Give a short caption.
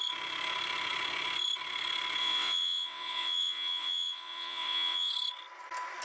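Sieg SX2P mini mill running with a fly cutter taking a light cut across a metal arm: a steady motor whine.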